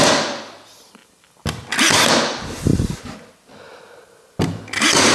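Cordless battery-powered nailer firing brads to tack a thin plywood bending strip onto a board, three main shots a couple of seconds apart, each a sharp bang that dies away within about a second.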